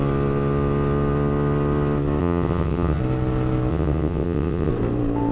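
Yamaha R15 V3's 155 cc single-cylinder engine running at steady revs while riding, with wind rush over the microphone. The engine note shifts briefly about two and a half seconds in and again about four seconds in, then settles at a new steady pitch.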